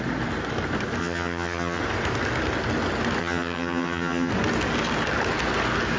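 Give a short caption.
HO scale model train rolling around its track loop: a steady clattering rumble of small metal wheels on the rails.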